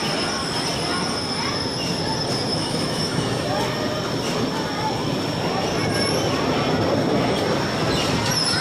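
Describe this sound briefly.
Electric bumper cars running on the ride's metal floor.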